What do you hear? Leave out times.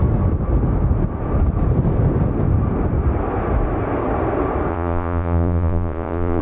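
Twin jet engines of a Ryanair Boeing 737 at takeoff thrust during the takeoff roll: a steady rumble with a faint whine that rises in pitch.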